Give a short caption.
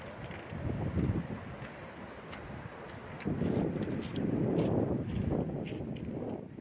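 Wind buffeting a mobile phone's microphone over surf breaking on a shingle beach.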